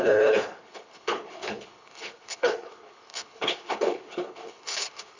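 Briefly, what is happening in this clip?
Plastic turntable dust lid on a Matsui hi-fi being handled and tried in place: a scatter of light clicks and knocks. The lid won't sit right, which the owner puts down to plastic fittings that need fixing.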